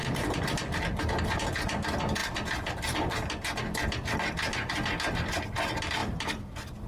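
Rapid, steady ratchet clicking, many clicks a second, as the vent solenoid bracket's single mounting bolt is run in. The clicking fades out about a second before the end.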